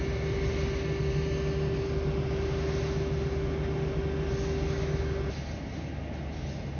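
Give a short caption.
Steady low mechanical hum.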